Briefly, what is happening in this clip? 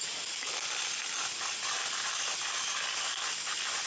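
Coffee beans being cranked through a hand coffee grinder: a dense, irregular crunching and crackling.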